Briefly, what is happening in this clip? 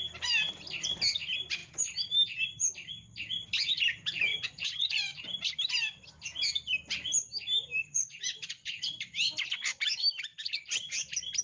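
Long-tailed shrike singing a fast, continuous chatter of short high notes, which becomes more broken up.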